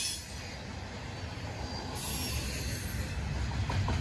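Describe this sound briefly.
Norfolk Southern double-stack intermodal freight train rolling past: a heavy rumble of the container well cars on the rails, with high wheel squeal coming and going.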